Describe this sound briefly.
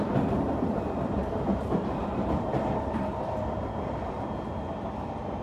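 Kawasaki C151 metro train running on rails, heard from inside the car: a steady rumble of wheels and running gear.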